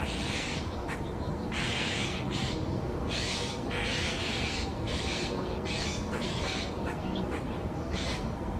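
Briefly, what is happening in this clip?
A racket of birds calling: many short, harsh squawks, one on top of another, with hardly a pause.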